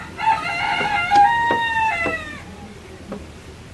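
A rooster crowing once, a long call of about two seconds that rises slightly and then falls away at the end. A few light clicks are heard around it.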